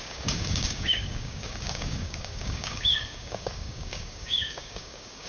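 Footsteps crunching through dry leaves and light snow, loudest in the first second. A short two-note chirp, a high note dropping to a lower one, sounds three times about every one and a half to two seconds.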